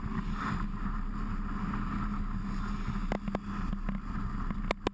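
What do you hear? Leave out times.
Mountain bike ridden over a wet trail, heard through a camera mounted on the bike: a steady rumble and hiss of tyres and rain, with frequent sharp knocks and rattles as the bike jolts over bumps.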